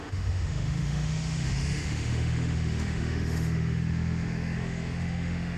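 Vehicle engine running steadily, coming in about half a second in.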